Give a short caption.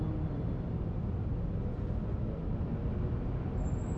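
City street traffic: a steady run of passing cars and other vehicles.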